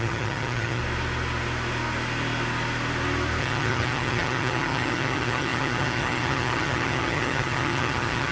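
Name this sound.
heater fan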